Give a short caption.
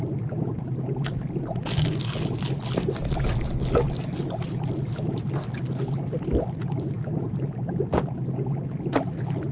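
A pot of broth bubbling and gurgling, with a steady low hum underneath.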